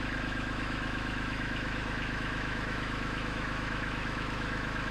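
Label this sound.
tractor engine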